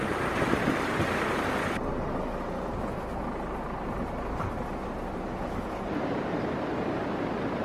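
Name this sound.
street traffic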